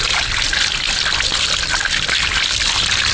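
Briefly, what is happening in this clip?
Water running from a garden hose and splashing over a plastic toy truck held in the hand as it is rinsed clean. The splashing is steady, with many small spatters.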